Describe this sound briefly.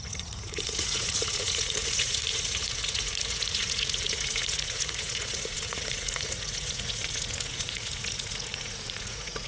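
Sliced onions sizzling as they fry in hot mustard oil with whole spices in a clay pot.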